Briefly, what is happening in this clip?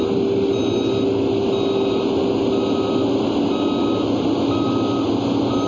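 Ingersoll Rand double-drum asphalt roller running, its diesel engine a steady drone.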